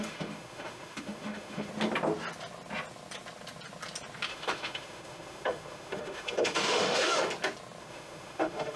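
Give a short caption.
Scattered light clicks and knocks of plastic fittings and parts being handled on a wooden board.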